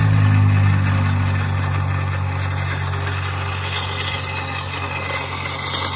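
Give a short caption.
Greenworks 80V brushless cordless tiller running, its electric motor whining steadily as the tines churn soil and grass.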